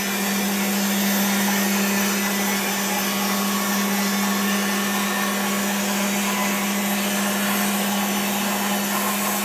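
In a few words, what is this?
bandsaw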